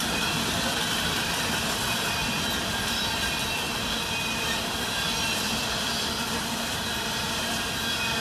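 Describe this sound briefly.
Loaded-or-empty WEPX coal hopper cars of a freight train rolling past on jointed track: a steady rolling rumble of steel wheels on rail, with faint high steady tones over it.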